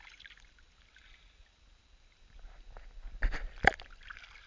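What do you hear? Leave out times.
Water sloshing and splashing against a waterproof camera at the surface.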